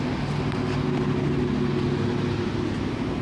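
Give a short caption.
A few sharp knocks of a basketball hitting the hoop and bouncing on the outdoor court.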